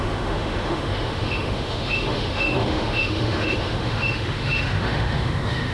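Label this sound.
bird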